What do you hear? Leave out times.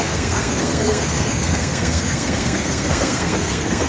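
Freight train cars rolling past, a steady heavy rumble with wheels clacking over the rail joints.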